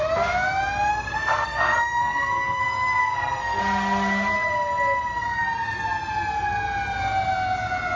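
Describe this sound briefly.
Fire truck sirens wailing as the trucks pass.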